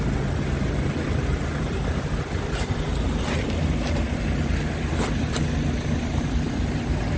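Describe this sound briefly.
Low, steady rumble of an idling diesel truck engine, mixed with wind buffeting the microphone and a few light clicks.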